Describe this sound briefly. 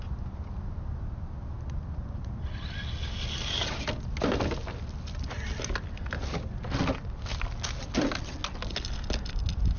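Traxxas TRX-4 Sport RC crawler trailing over rough ground: scattered knocks and scrapes.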